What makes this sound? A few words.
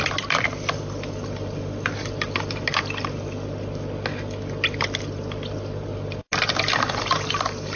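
water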